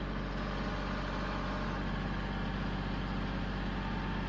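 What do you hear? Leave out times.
Kubota compact tractor's diesel engine running steadily at an even speed, close up from the driver's seat, as the tractor drives slowly.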